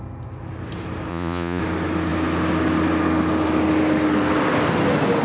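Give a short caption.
A semi-truck driving past on a highway.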